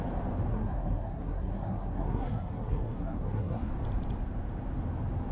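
Steady low rumble of wind and road noise from travelling along a street, at an even level, with a faint steady hum underneath.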